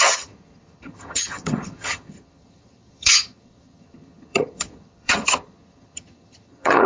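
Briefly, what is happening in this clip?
Cardboard retail box being handled and turned over on a tabletop: scattered knocks, scrapes and sharp clicks.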